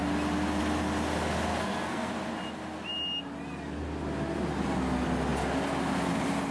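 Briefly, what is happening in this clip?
Kubota compact track loader's diesel engine running under load, its pitch dipping and rising as the hydraulics work the tree puller.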